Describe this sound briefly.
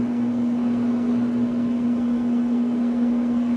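A steady mechanical hum at one constant low pitch over an even hiss, unchanging throughout.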